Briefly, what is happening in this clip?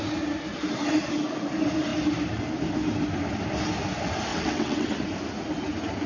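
A four-unit lashup of diesel-electric freight locomotives (GE ES44AC leading.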